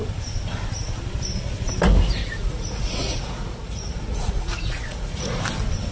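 Car door slammed shut once: a single sharp thump about one and a half seconds in, over quiet outdoor background.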